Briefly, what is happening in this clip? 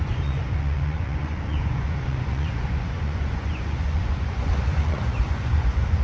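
Wind rumbling on the microphone.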